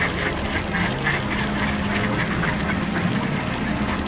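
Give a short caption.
A flock of mallards quacking, many short calls overlapping without a break.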